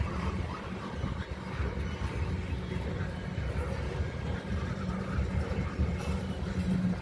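Crude-oil tank cars of a freight train rolling past, a steady low rumble of steel wheels on rail.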